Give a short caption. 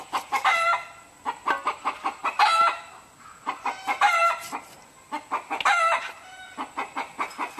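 Chickens clucking.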